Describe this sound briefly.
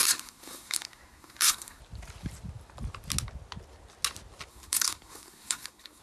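Lithium-ion pouch cells of a VW ID.3/ID.4 battery module being pried and worked apart by hand with a flat scraper.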